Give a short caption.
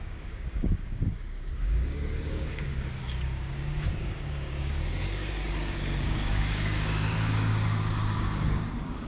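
Car engine and road noise.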